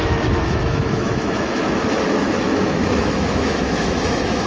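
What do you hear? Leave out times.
Airbus A330 twin-jet airliner on final approach, its engines giving a steady rush with a held whine.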